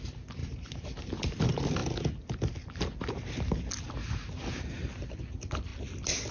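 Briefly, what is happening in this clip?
A 9-week-old Samoyed puppy crunching and chewing small dog treats, with small clicks and crackles as she eats and rustling of the backpack fabric and straps around her.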